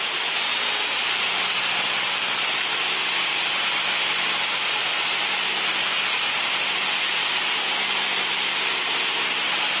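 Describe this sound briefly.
Steady cockpit noise of a Cessna 172P in flight on approach: the four-cylinder Lycoming engine and propeller running under a dense rushing hiss of airflow.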